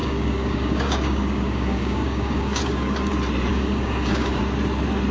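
Cat 416F backhoe loader's diesel engine running steadily under load while the rear boom digs, a strong low drone with a few light clicks.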